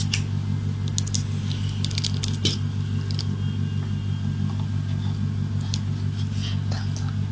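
Plastic ketchup squeeze bottle being squeezed over pizza dough, giving scattered soft clicks and splutters, over a steady low hum.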